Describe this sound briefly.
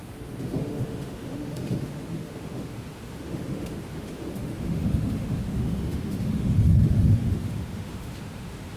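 Steady rain with thunder.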